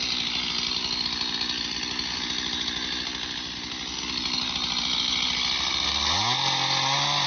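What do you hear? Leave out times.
Stihl two-stroke chainsaw revving up and back down in short bursts, several times, and idling in between.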